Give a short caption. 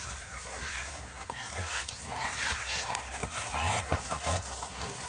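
XL bully dogs and puppies play-fighting on grass.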